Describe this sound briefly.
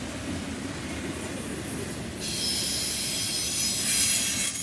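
Freight train of double-stack intermodal well cars rolling past on a curve, its wheels squealing on the rails in thin high-pitched tones that come and go over a steady low rumble.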